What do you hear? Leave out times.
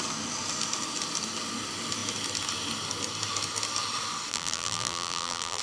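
Kato N gauge model train, a Type 8620 steam locomotive pulling Series 50 carriages, running on the track: a steady rolling hiss of motor and wheels on rail over a low hum.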